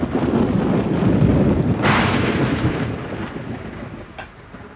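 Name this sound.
thunder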